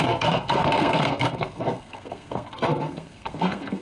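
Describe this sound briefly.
Stainless-steel keg lid being fitted back on and latched.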